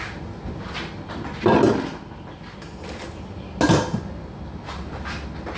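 A few hard knocks and clacks, like hard objects being set down or bumped: two loud ones about two seconds apart, with fainter ticks between them.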